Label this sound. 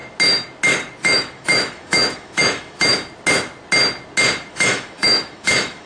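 hammer on anvil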